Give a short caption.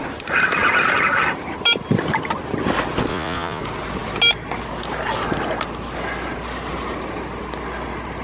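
Handling noise from a camera close to a fishing rod and spinning reel while a hooked fish is played.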